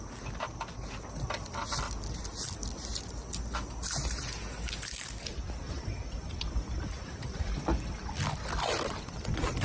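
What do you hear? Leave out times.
Clear plastic film and tape being handled and trimmed by hand over a roof-mounted solar panel.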